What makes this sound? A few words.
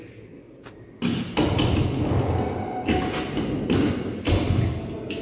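oven door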